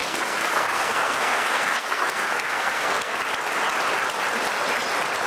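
Audience applauding: dense, steady clapping that starts suddenly.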